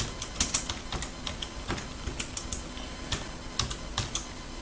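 Computer keyboard typing: a quick, irregular run of key clicks as a few short words and numbers are entered.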